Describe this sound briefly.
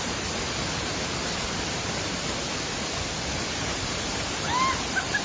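Steady, dense rush of falling water from a mountain stream waterfall, even and unbroken.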